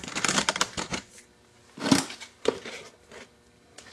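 Clattering and rattling of things being handled, a quick run of clicks in the first second, then one louder knock about two seconds in and a couple of lighter clicks after it.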